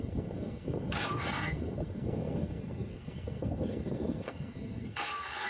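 Electric short-course RC trucks racing on a dirt track under a loud, steady low rumble. Two short high-pitched whines rise out of it about a second in and again near the end.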